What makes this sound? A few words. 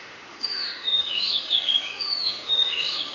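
bulbul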